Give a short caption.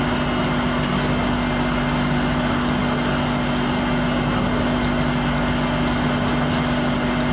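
Steady, even hum of induction brazing equipment (induction heating machine and its water-cooling chiller) running, with a low steady tone and no change in level.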